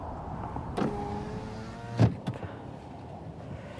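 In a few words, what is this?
power window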